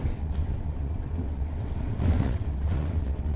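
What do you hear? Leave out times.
Steady low rumble inside a moving New Routemaster double-decker bus: hybrid drivetrain and road noise, with short knocks or rattles now and then.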